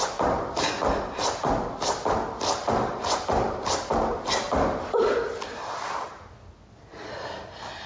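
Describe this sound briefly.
Clapping push-ups.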